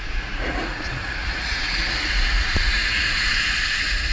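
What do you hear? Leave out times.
Rushing wind on the handlebar camera and road-bike tyres hissing on wet asphalt. A minibus overtakes close by.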